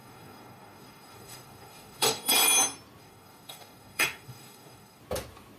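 Glass jar and its lid being handled: a sharp clink about one and a half seconds in, then a brief loud clattering rattle, followed by three lighter knocks.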